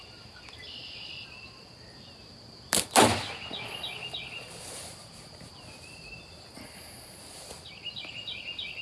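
A slingshot shot: a sharp crack as the bands are released, then a louder crack about a quarter second later as the ball strikes, a glancing hit that barely nicks the top of the target.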